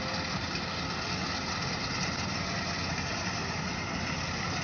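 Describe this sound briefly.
Rice combine harvester's engine running steadily as the machine cuts through the paddy.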